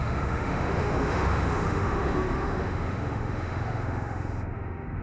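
A motor vehicle passing, a low engine and road noise that swells about one and a half seconds in and then slowly fades.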